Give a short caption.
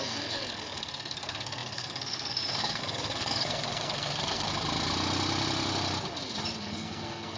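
Farm tractor's diesel engine running under load as its front loader digs and lifts soil.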